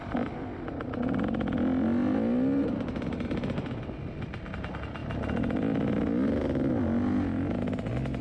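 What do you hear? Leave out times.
Dirt bike engine heard close from the rider's helmet camera, revving up and dropping back over and over as it is ridden along a rough dirt trail.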